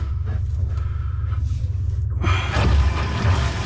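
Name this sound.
drain water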